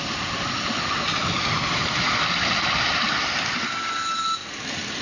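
Miniature railway train running along the track toward the listener: a steady rumble of wheels on rails that grows louder, with a brief thin squeal about four seconds in. The sound drops off suddenly about four and a half seconds in.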